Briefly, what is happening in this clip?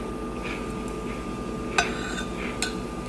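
Close-up eating sounds.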